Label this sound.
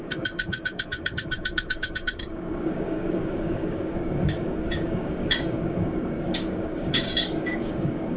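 hammer on anvil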